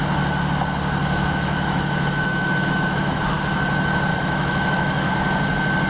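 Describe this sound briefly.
A Class 156 Sprinter diesel multiple unit heard from inside the carriage while under way. Its underfloor Cummins diesel engine runs steadily with a low throb, and a high whine slowly rises in pitch over the rumble of the wheels on the track.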